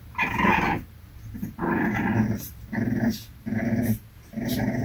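Young American Bully puppies growling at each other as they wrestle in play, a string of about five short growls roughly a second apart.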